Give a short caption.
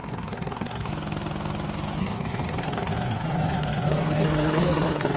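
Quadcopter drone's propellers whirring steadily with a fast flutter.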